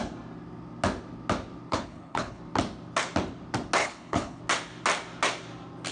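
Two cheerleaders' sharp hand claps, about sixteen in an uneven, syncopated cheer rhythm, each ringing briefly in a hard-walled hallway.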